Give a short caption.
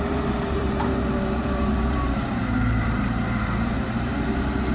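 CAT 312B excavator's diesel engine running steadily under work, with a steady hydraulic whine that shifts slightly as the boom and bucket move.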